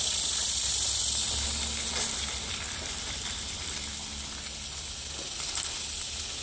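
Beans simmering and sizzling in a metal pan over a portable butane stove, a steady hiss that is loudest in the first two seconds. A few light clicks near the end as a plastic fork stirs the pan.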